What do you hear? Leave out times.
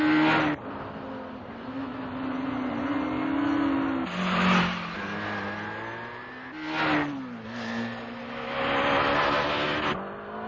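Two motorcycles racing off from a standing start, their engines revving hard, with the pitch climbing and dropping again and again through the gears. Several louder, rushing surges come in along the way.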